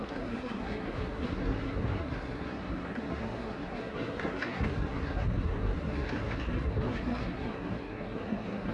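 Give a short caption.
A train running on station tracks: a steady rumble with the wheels clicking irregularly over rail joints and points.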